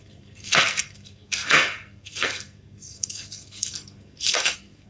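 Kitchen knife chopping iceberg lettuce leaves on a wooden cutting board. There are four separate cuts: three about a second apart, then a pause and one more near the end, with a couple of faint taps in between.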